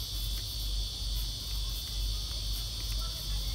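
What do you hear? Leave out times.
Insects chirping in the background: a continuous high trill.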